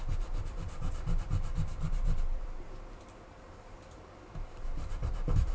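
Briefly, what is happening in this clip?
Rapid rubbing strokes of a small applicator working metallic paint onto the raised, textured surface of a paper clay relief.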